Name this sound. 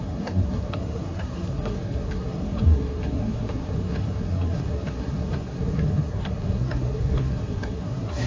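turn signal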